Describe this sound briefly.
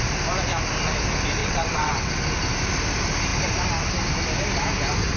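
Steady low rumble of idling diesel bus engines, with scattered voices of people talking in the background.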